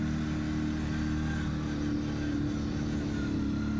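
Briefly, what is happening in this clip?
Kawasaki KFX 700 ATV's V-twin engine running at a steady pitch under way.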